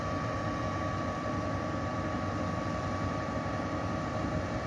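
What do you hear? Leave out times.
Putzmeister truck-mounted concrete boom pump's diesel engine running steadily with a continuous high hydraulic whine while the boom is worked, as the newly repaired boom cylinders are put through their movements.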